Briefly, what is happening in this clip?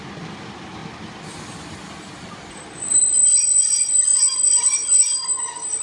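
A Class 150 Sprinter diesel multiple unit approaches with a rumble that grows louder as it runs in.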